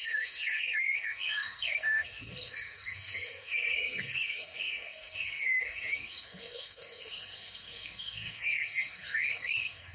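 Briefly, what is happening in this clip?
Nature-sounds background of many birds chirping and singing, with rapid high buzzy trills from birds or insects mixed in throughout.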